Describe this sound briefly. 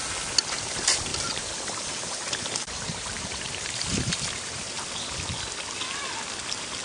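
Chicken curry simmering and sputtering in an iron karahi, with a steel spatula stirring and scraping through the gravy and ticking against the pan.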